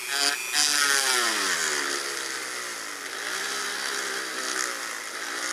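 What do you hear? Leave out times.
Dremel rotary tool with a 2.4 mm router bit, run at slow speed, cutting into a soft white metal casting.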